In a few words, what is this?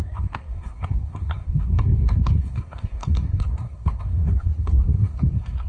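horse hooves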